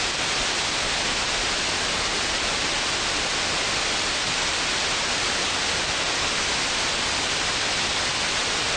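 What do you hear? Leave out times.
Steady rush of a waterfall: river water pouring over a low dam and onto the rocks below.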